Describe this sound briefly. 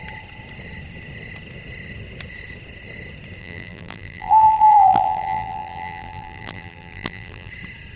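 Night chorus of crickets and other insects trilling steadily, one of them in a slow, even pulse.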